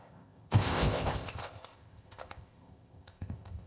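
A CRT television's glass picture tube implodes with a sudden loud crash of shattering glass about two-thirds of a second in. The crash fades over about a second, and a few small clinks of falling glass follow.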